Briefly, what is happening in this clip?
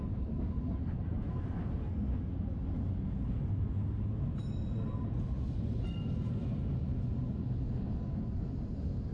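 Tram No. 47, a 1906 double-decker, rolling along its track, heard from its roof: a steady running rumble of the wheels on the rails.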